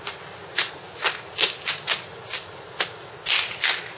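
Hands slapping and clapping together in a secret handshake: about ten sharp slaps in an uneven rhythm, the loudest about three and a half seconds in.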